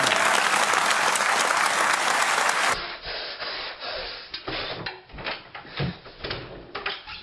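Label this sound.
applause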